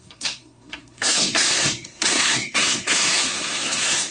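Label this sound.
impact wrench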